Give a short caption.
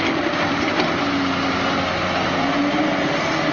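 CAT 320D tracked excavator's six-cylinder diesel running under working load, its note rising and falling as the hydraulics drive the boom and bucket through mud.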